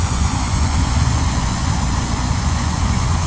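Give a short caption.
Steady outdoor rumble and hiss with no distinct events: a deep, slightly fluctuating low rumble under an even hiss.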